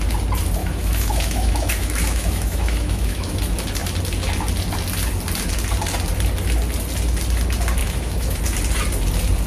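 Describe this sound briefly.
Many mice scurrying over a grain-strewn floor and a wire-mesh trap, making a dense patter of small clicks and scratches with occasional faint squeaks, over a steady low hum.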